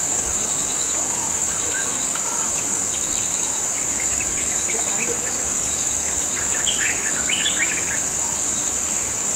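Steady high-pitched drone of insects. Faint repeated ticking runs alongside it, and a brief flurry of chirps comes about six and a half seconds in.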